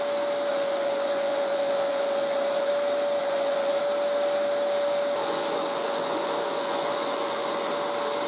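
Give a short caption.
Vacuum cleaner running steadily, a rush of air with a steady whine. Its hose is pressed to a wooden model steam engine, which its suction drives in reverse.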